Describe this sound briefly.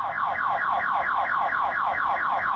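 Car alarm blaring.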